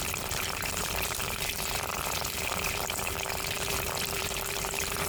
La Rochelle, France - Its raining
A constant rain is falling on La Rochelle this morning. Water is flowing out inside a gutter.